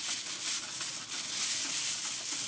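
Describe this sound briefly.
Rain and small hail on the roof of a camper van, heard from inside: a dense, steady patter of many small hits.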